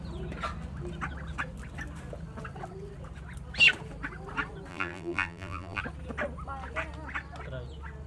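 Backyard chickens and ducks calling: a run of many short clucks and calls, with one louder call about four seconds in.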